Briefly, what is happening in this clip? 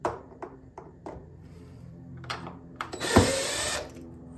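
Tools and small parts clicking as screws are worked on the generator's plastic housing.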